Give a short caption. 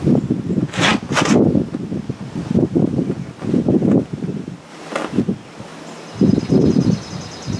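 Soft, irregular rustling and handling noises come and go. Birds trill and chirp a few times in the background.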